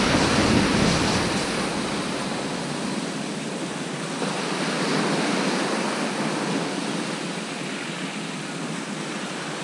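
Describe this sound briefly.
Sea surf breaking on a shingle beach.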